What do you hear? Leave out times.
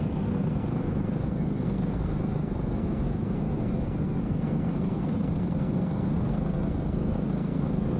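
Racing go-kart engines running hard in a close pack, heard from a camera mounted on a kart, a steady loud engine drone mixed with rushing noise.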